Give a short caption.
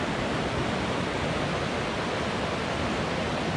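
Rushing water of river rapids and a waterfall: a steady, even rush with no breaks.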